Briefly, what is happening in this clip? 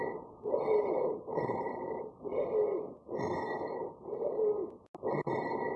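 Rhonchi, a low-pitched monophonic wheeze, in the lungs heard through a stethoscope.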